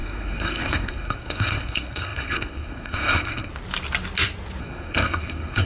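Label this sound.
food mixing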